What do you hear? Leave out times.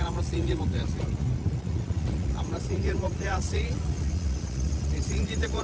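CNG auto-rickshaw engine running as the rickshaw drives along a city road, heard from inside the open cab as a steady low rumble, with voices talking over it.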